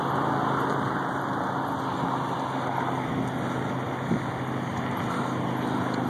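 Steady hum of distant freeway traffic, with faint low droning tones, and a single small knock about four seconds in.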